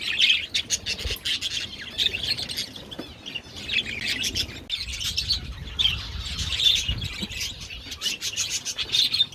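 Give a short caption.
Aviary birds chirping and calling.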